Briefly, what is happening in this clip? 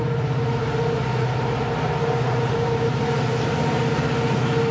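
EMD GT46MAC (WDG4) diesel-electric locomotive passing at speed with a long passenger train.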